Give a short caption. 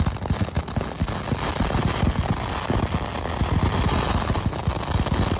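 Kerala vedikkettu fireworks: a dense, continuous barrage of firecracker and aerial-shell explosions, the bangs following each other so fast they run together.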